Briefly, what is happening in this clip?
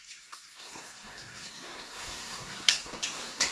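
Footsteps sloshing and splashing through shallow water on a flooded mine level, at an irregular walking pace.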